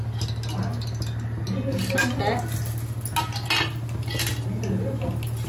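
Several clinks and knocks of kitchen utensils against an aluminium pressure cooker and steel containers as whole spices are dropped into the hot oil, over a steady low hum.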